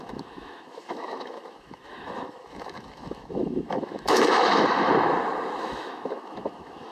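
A single shot from an AR-15-style rifle about four seconds in, trailing off in an echo over about a second and a half; fainter pops and clicks come before it.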